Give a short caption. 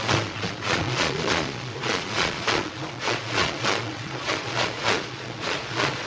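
A pair of water-soaked leafy banya brooms (veniki) swishing through the hot air and patting onto a person's body during steaming.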